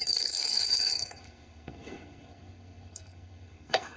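Dry cat kibble poured into a small ceramic bowl: a quick rush of pellets clattering and ringing against the bowl for about a second and a half. One sharp click near the end.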